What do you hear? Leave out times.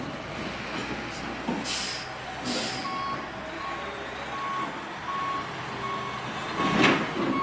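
Semi-truck's diesel engine running as the rig manoeuvres.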